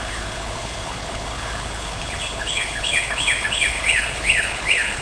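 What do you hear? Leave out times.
Outdoor marsh ambience: a steady faint hum.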